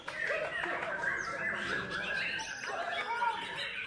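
White-rumped shama (murai batu) singing a fast run of varied whistles and chirps, tangled with the songs of other caged songbirds and a crowd's chatter.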